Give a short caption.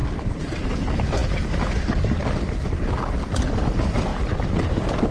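Mountain bike ridden fast down a dirt singletrack: tyres rumbling over the ground and the bike clattering over bumps, with wind buffeting the microphone.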